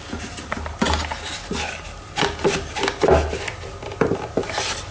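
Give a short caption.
One-handed bar clamps being fitted and tightened onto a timber block on a drill press table: irregular clicks and knocks of the clamp jaws and handles against the wood and table.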